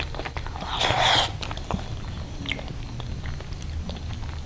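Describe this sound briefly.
Close-miked wet chewing and mouth smacking of a person eating khichdi with curry by hand, full of small clicks.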